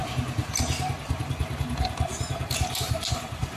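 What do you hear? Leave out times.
A vehicle engine running with a steady low throb, with scattered sharp knocks and rattles.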